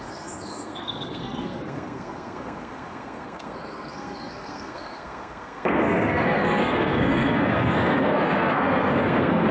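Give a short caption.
Military planes flying over.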